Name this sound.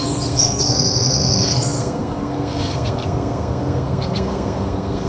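bird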